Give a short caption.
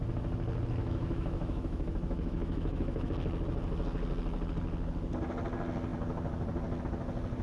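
Steady drone of running engines.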